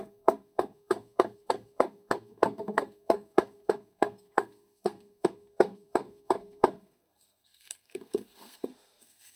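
About twenty quick, even mallet blows, roughly three a second, on a large electric motor, each leaving a short metallic ring in the housing; they drive the rotor out of the stator. The blows stop about seven seconds in, and a few lighter knocks follow.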